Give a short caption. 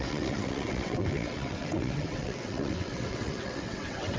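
DB class 23 steam locomotive rolling slowly past and away on the track.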